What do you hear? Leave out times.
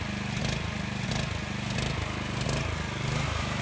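Engine of a Generac 7,500-watt portable generator running steadily.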